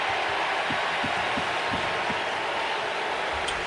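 Steady crowd noise from a full hockey arena, many voices blended into an even wash, with a few faint low knocks in the first couple of seconds.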